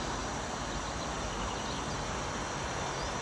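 Steady outdoor background noise, an even hiss without distinct events.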